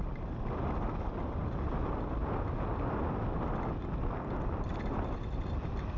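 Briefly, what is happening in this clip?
Wind rushing and buffeting over the microphone of a camera on a mountain bike descending a rough dirt trail, with scattered clatter and knocks from the bike running over the loose ground.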